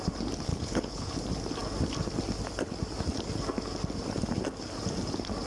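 Water spraying and splashing over the racks and dishes of a running LG dishwasher in its wash cycle, heard from inside the tub: a steady rushing with a low rumble underneath and scattered small ticks of drops and spray striking.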